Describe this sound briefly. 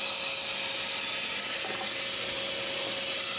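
Steady whir of the running bandsaw and shop dust extraction.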